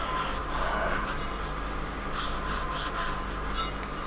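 A small paintbrush scratching and dabbing acrylic paint onto sketchbook paper in a series of faint, short strokes, coming quickest a little past halfway.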